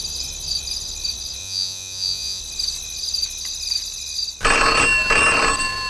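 Night insects chirping steadily, then, about two-thirds of the way in, a telephone bell starts ringing loudly in short repeated bursts.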